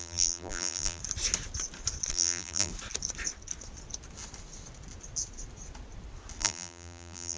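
A wolverine's claws scratching and clicking on a wooden run pole and tree bark as it climbs and tugs at hanging bait: an irregular crackle of small scrapes and clicks. It drops off briefly about three seconds in, then carries on more quietly with one sharper click near the end.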